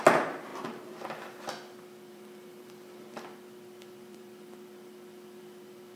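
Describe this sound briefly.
Rubber power cords and plastic plugs knocking and rustling as they are handled and lifted from a table.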